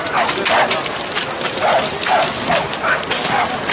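A dog barking repeatedly, short barks about twice a second.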